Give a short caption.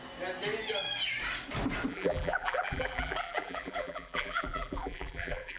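Loud, high-pitched, squealing laughter from onlookers as a man falls off the back of a running treadmill.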